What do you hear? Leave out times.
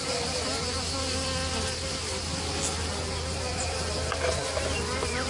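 Honeybees buzzing, a faint steady hum from the cluster on a mini-nucleus frame.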